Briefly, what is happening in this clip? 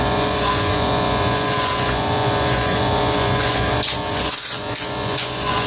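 Electric hair clippers running with a steady buzz as they cut through hair.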